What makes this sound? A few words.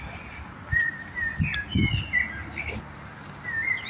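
bird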